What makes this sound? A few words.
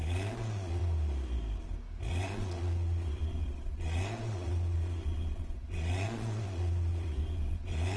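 car exhaust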